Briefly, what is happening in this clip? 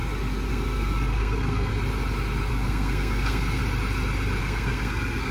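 Bulk feed truck unloading pig feed: the unloading boom and truck engine run with a loud rushing noise of feed pouring from the spout into a bin.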